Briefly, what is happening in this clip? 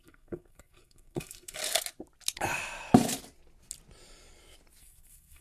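A person gulping a drink from a glass, with a few swallows.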